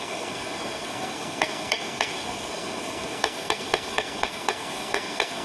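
Hammer blows on the head of a steel chisel held upright in a green bamboo tube. There are three quick strikes, a pause of about a second, then eight more at about four a second, each with a short metallic ring.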